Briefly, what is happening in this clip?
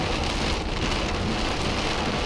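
Heavy rain pouring steadily onto a wet road.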